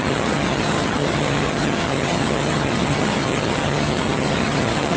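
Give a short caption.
Floodwater rushing down a street as a muddy flash-flood torrent, a loud, steady, unbroken noise mixed with heavy rain.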